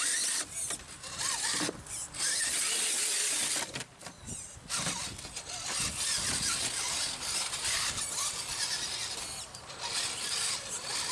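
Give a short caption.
Electric motor and geared drivetrain of a scale RC rock crawler whining in short stop-start bursts as it is throttled over rocks.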